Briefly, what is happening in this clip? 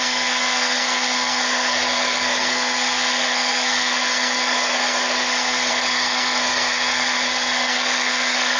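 Okuma GENOS M560-V vertical machining center's 15,000 rpm spindle running with a steady whine under an even hiss as an end mill takes a zero-stock surface-finishing pass over hardened S7 tool steel (56 Rc).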